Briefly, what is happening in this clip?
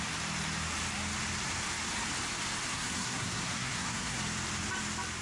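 Torrential rain pouring down on a flooded street: a steady, dense hiss with a low hum underneath.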